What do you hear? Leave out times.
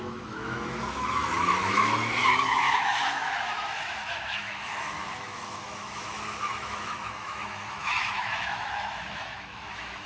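Ford F-150 pickup doing donuts.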